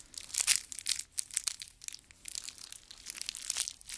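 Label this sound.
crinkling material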